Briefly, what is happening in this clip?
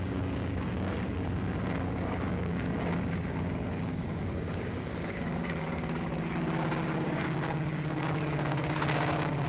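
Piston aircraft engine running steadily with a propeller drone.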